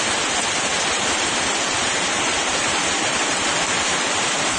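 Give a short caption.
Steady rain falling on banana plants and garden vegetation, an even hiss with no breaks.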